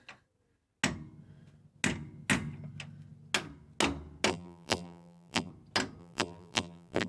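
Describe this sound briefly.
Mallet blows on the steel front axle and radius arm mounting of a Land Rover Defender, knocking the radius arm into place as it is refitted.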